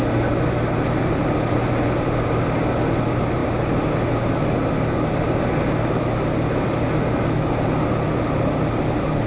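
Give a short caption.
Steady drone inside a lorry's cab as it cruises at about 45 mph: the diesel engine's low hum mixed with tyre and road noise.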